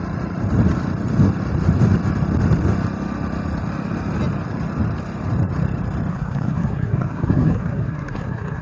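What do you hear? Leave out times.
Motorcycle running steadily at riding speed over a broken, potholed road, its engine mixed with a constant rush of wind and road noise.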